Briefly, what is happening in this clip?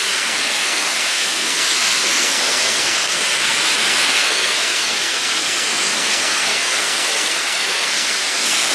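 Steady wash of surf on a sandy beach, swelling and easing slowly as the waves come in.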